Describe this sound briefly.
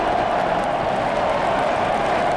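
Large arena basketball crowd: a steady, loud din of cheering, clapping and many voices.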